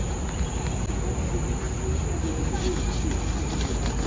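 Insects chirring in one steady, high-pitched drone that does not change.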